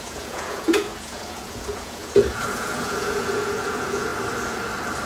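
Sauce in a frying pan sizzling gently over low heat, with a few knocks of utensils on pans, the loudest about two seconds in. Just after that knock a steady whine starts and holds.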